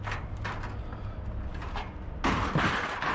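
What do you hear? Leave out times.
Scrap being thrown onto a pile.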